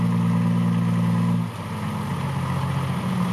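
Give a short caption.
Six-wheel dump truck's diesel engine running, its revs rising and falling.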